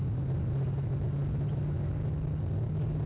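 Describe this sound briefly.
A steady, loud low rumble.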